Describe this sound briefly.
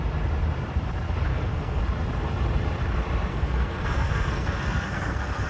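Porsche 911 Carrera 3.2's air-cooled flat-six engine running at highway cruise, heard from the open cockpit of the cabriolet with steady wind rush and tyre noise over it.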